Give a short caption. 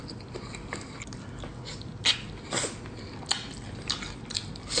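Close-up biting, crunching and chewing of crispy flour-battered deep-fried chicken.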